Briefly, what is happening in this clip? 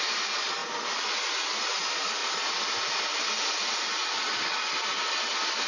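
Cutting torch hissing steadily as it cuts through a car's exhaust heat exchangers.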